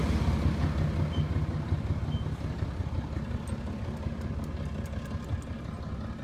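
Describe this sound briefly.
Class 08 shunter's six-cylinder diesel engine running with part of its silencer removed.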